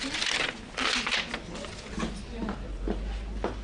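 Paper rustling as a letter is unfolded, a few short crinkles in the first second and a half, then quieter handling of the sheet.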